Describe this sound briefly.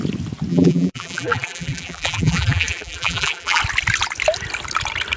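Hands washing raw chicken pieces in water in a metal bowl: irregular splashing and trickling of water with wet slaps of the meat.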